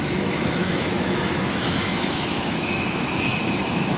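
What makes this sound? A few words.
aircraft engine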